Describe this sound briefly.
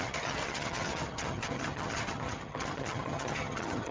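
Balls rolling down a marble run's clear plastic tubes, a dense rattling clatter of rapid knocks. It comes in three long runs.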